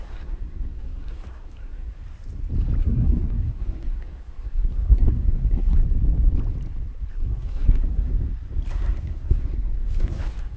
Most Kolejowy, Nadbrzeżna, Gorzów Wielkopolski, Polska - North riverside of Warta under the railway bride.
North riverside of Warta under the railway bride. The recording comes from a sound walk around the railway locations. Sound captured with ZOOM H1.